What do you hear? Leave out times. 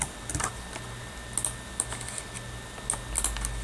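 Typing on a computer keyboard: quick irregular bursts of keystrokes with short pauses between words.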